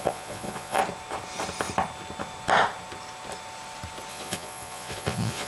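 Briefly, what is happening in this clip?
Irregular sharp clicks and light knocks from small iPhone 5 screen-assembly parts being handled, pressed together and set down by hand, with a few louder clicks among many softer ones.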